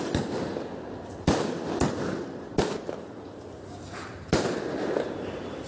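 Ground firecrackers going off: about six sharp bangs at uneven intervals, with a noisy crackling hiss between them.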